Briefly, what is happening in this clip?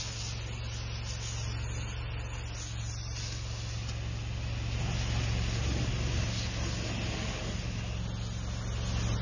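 Pressure-washer jet spraying against a stucco wall, a loud steady hiss of water over a steady low hum, rinsing off house wash mix and the fungus gnats it has loosened.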